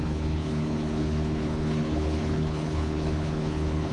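Honda 8 hp twin-cylinder four-stroke outboard running steadily at speed, with water rushing and spraying along the aluminum hull.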